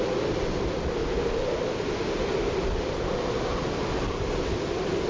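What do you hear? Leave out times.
Hurricane wind howling through overhead power lines, a wavering tone that slowly rises and falls over a loud rush of wind. Gusts buffet the microphone with a low rumble.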